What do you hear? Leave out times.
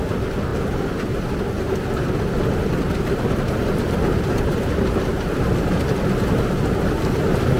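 Heavy rain falling steadily on the car's roof and the ground outside, a constant downpour heard from inside the parked vehicle.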